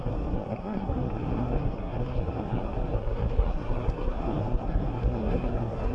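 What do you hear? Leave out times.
Loud, steady wind buffeting the camera microphone, mixed with the tyre and road rumble of an electric scooter riding along asphalt at speed.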